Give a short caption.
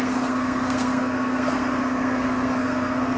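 Steady hum of a machine or appliance, with one strong low tone, unchanging in pitch and level. A few faint clicks sound over it.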